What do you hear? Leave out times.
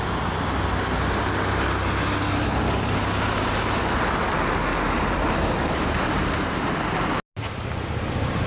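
Steady outdoor street noise.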